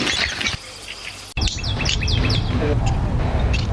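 Birds chirping in short falling chirps that come in quick runs, over a steady low rumble.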